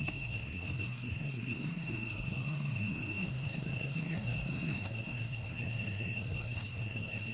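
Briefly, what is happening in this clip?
Steady high-pitched insect drone over a low rumble.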